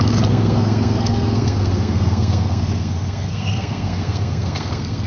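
A low, steady motor hum that slowly fades, with a few faint clicks over it.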